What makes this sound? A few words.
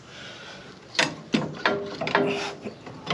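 ratchet wrench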